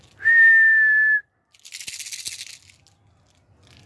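One long, steady, high whistle held at a single pitch for about a second, aimed at a flock of pigeons flying overhead. A brief hissing rustle with a couple of clicks follows just after.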